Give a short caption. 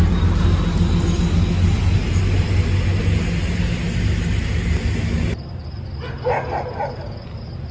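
A heavy vehicle's engine running close by.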